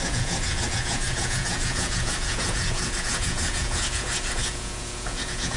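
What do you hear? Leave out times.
Oil pastel rubbed back and forth on paper, shading in a large area; faint, with a couple of light ticks along the way.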